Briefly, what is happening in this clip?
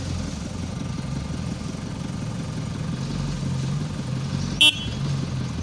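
Engine of a small Daihatsu Delta dump truck running steadily as the loaded truck drives off, growing slightly fainter.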